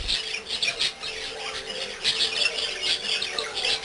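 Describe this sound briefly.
Budgerigars chattering: a continuous, rapid stream of short chirps, clicks and squawks.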